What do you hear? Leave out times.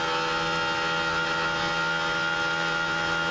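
Rally car's engine running hard at high, fairly steady revs, heard from inside the cabin over tyre and road noise.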